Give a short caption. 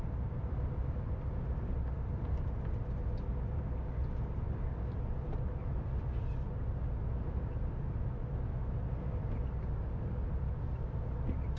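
MAN TGX lorry driving steadily on the motorway: an even engine drone and road rumble, with a steady hum over it.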